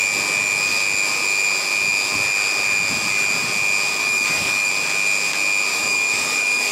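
A steady high-pitched machine whine over a faint hiss.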